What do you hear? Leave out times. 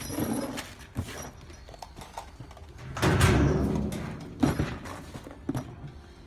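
Handling noise from parts being moved and set down.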